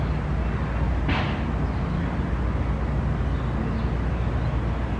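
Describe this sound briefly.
Steady low outdoor background rumble.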